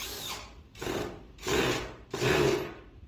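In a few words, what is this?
cordless drill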